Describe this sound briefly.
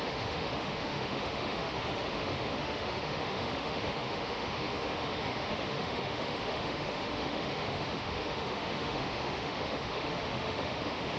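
Whitewater rapids rushing, a steady, unbroken noise of churning water.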